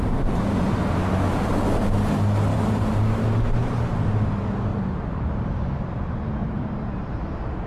Remington, Baltimore, MD, USA - Under I83
Recorded walking on North ave under I83